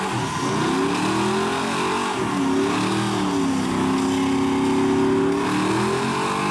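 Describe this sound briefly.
Two car burnouts. A Chevy C10 pickup's engine is held at high revs while its rear tyres spin and squeal.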